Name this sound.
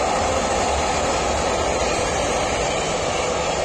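freight train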